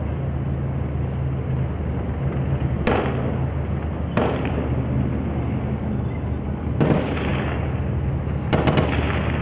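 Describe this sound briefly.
Gunfire in an urban firefight.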